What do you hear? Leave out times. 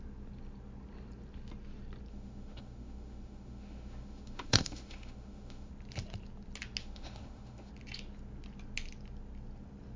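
A cooked crab's shell being cracked and pulled apart by hand: sporadic crunches and sharp cracks of shell.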